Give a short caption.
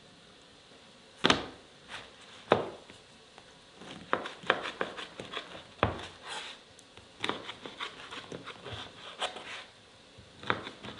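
Irregular knocks, clicks and light scrapes, as of things being handled.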